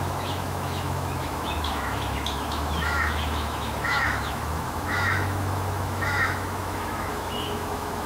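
A crow caws four times, about a second apart, over a faint low hum.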